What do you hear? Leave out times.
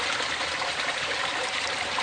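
Water trickling and flowing steadily in a shallow stream.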